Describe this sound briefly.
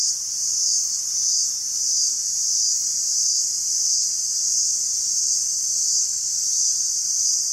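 Cicadas calling from large trees.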